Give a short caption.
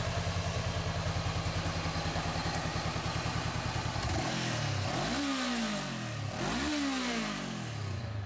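Honda CBR500R's parallel-twin engine idling.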